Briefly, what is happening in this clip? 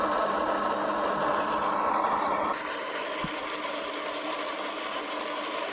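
Steady hiss of static with a faint hum from an EVP ghost-box device, run while listening for spirit voices.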